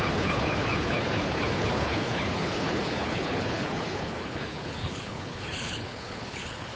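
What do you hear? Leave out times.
Ocean surf breaking on a sandy beach and washing up the shore.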